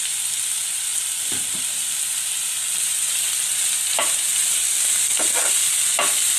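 Chopped onion, garlic, ginger and capsicum sizzling in oil in a non-stick frying pan, a steady hiss. A few sharp clicks of a utensil stirring against the pan, the loudest about four and six seconds in.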